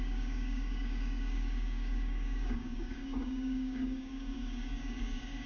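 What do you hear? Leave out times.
Engine and hydraulics of a timber-loading forestry machine running steadily under load as its crane holds a log.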